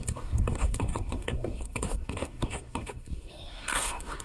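A steel spoon stirring thick batter in a steel bowl, with quick clicks and scrapes of spoon on metal. Near the end comes a short animal call falling in pitch, followed by a loud scrape.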